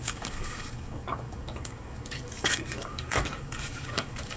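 Trading cards and their packaging being handled on a table: scattered small clicks and rustles, with one sharper click about three seconds in.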